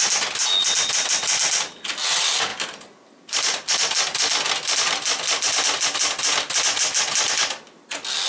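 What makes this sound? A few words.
typewriter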